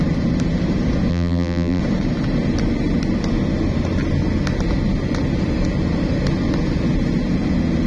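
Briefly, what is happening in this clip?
Steady rumble of a car driving on city roads, engine and tyre noise.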